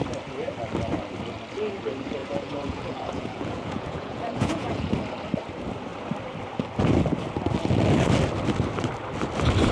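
Shallow gorge stream running over rock, with footsteps on wet stone and faint distant voices. From about six and a half seconds in, wind gusts rumble heavily on the microphone.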